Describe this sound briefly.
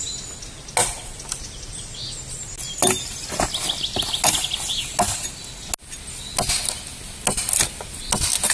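Axe chopping into a fallen branch: a few separate knocks.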